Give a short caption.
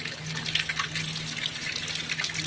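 Heavy rain falling steadily onto waterlogged ground and puddles: a dense, even hiss of countless small drop impacts. A steady low hum runs underneath.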